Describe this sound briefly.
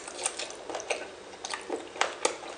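Eating sounds from octopus in sauce: irregular sharp clicks and smacks as the tentacles are handled in a glass bowl of sauce and chewed, over a steady low hiss.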